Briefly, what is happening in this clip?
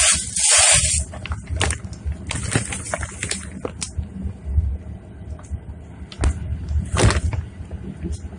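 Hands working at a stainless steel kitchen sink: a series of irregular noisy bursts of rustling and splashing.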